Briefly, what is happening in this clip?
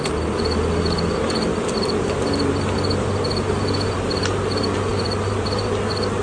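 Honey bees buzzing steadily around an open hive, with a few sharp clicks and scrapes scattered through as a hive tool works the wooden frames and boxes.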